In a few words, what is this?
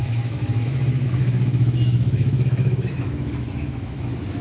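vehicle engine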